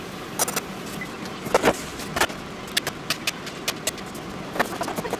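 A rectangular-bladed Japanese vegetable knife cutting carrot into sticks on a plastic cutting board: irregular sharp knocks as the blade meets the board, with a quicker run of cuts in the second half.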